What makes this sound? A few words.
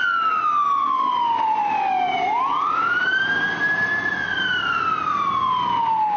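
siren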